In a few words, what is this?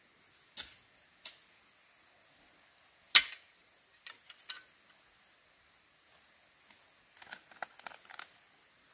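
knocking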